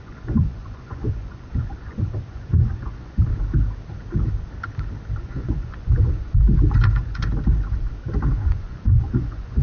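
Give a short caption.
Small waves slapping and knocking against a bass boat's hull as irregular low thumps.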